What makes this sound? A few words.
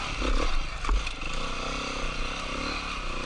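dirt bike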